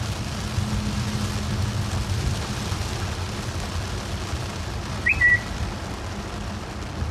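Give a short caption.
Steady car-interior noise while driving on a rain-soaked road: low engine and road rumble with the hiss of tyres and rain.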